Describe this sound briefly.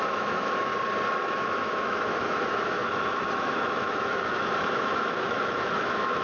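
Lodge and Shipley manual metal lathe running under power while single-point threading 8 threads per inch on a high-carbon steel bolt: a steady mechanical running noise with a constant high whine.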